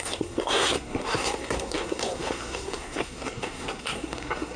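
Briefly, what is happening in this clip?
Close-up biting and chewing of a Subway Italian BMT sandwich on flatbread.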